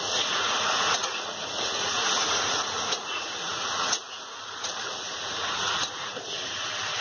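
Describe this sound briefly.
Raw chicken pieces sizzling loudly in hot mustard oil with onions in a kadhai over full flame, a steady hiss that dips a little now and then. The steel ladle scrapes and clicks against the pan as the chicken is stirred.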